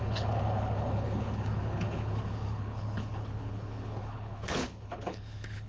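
Horse trailer's living-quarters entry door swung shut with a single loud knock about four and a half seconds in, after a few light clicks. A steady low hum runs underneath and is quieter once the door has closed.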